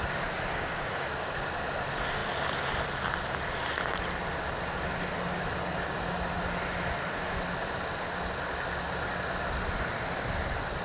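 Outdoor ambience: an even hiss under a steady, unbroken high insect trill, with a couple of faint clicks about four seconds in.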